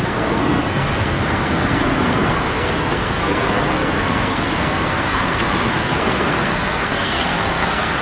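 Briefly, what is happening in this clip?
Road traffic running steadily.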